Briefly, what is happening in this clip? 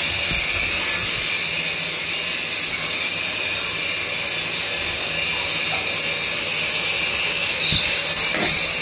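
Toy RC coaxial helicopter's small electric motors and twin rotors running in a steady high whine, the pitch dipping and rising now and then with the throttle.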